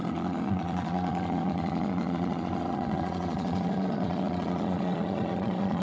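Small boat's outboard motor running steadily just after being restarted: an even hum that holds one pitch throughout.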